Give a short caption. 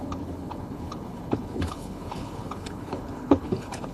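Inside the cabin of an Audi Q7 plug-in hybrid: fairly quiet at a standstill with a few light clicks.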